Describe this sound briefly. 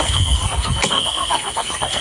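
Komondor puppy blowing bubbles into the water of a plastic tub with its muzzle under the surface.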